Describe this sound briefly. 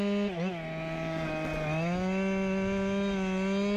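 Go-Ped scooter's small two-stroke engine running under way, its pitch rising and dipping with the throttle several times.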